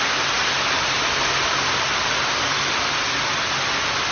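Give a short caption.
Steady rush of water spilling over the edge into a koi pond, with a faint low hum underneath.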